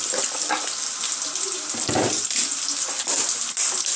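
Pieces of beef tripe sizzling in a frying pan: a steady hiss with scattered sharp pops and crackles, a couple of louder pops a little after three seconds in.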